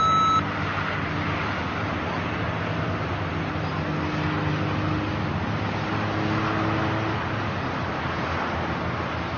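A short steady high beep, then a steady rushing noise with a faint low hum underneath.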